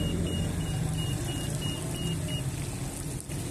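Chicken pieces sizzling in hot oil in a commercial electric deep fryer, with a fast run of short high beeps from the fryer's control panel, about four a second, that stops a little over halfway through.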